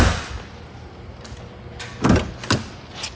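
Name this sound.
car door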